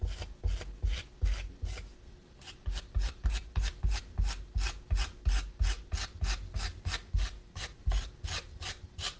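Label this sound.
metal rib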